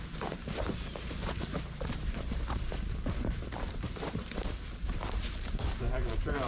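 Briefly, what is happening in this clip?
Footsteps of people walking along a grassy forest trail, an irregular run of soft steps throughout.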